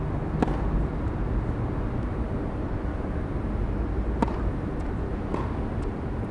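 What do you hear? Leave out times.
A tennis ball struck by rackets during singles play.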